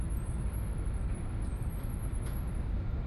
ZhongAn Park, Taipei City - Noise
Environmental Noise, Night in the park
Please turn up the volume a little
Binaural recordings, Sony PCM D100 + Soundman OKM II
Zhongshan District, Taipei City, Taiwan, 28 February 2014